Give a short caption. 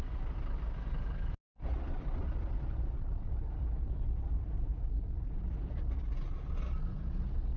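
Car driving slowly in traffic, heard from inside the cabin: a steady low rumble of engine and tyre noise.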